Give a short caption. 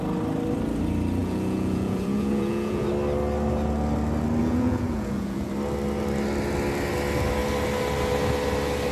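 Motorboat engine speeding up.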